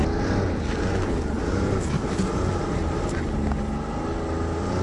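Ski-Doo Skandic 900 ACE snowmobile's three-cylinder four-stroke engine running under way, its pitch rising and falling again and again as the engine speed changes.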